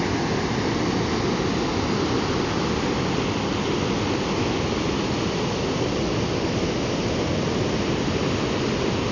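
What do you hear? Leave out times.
Fast creek water rushing between large boulders.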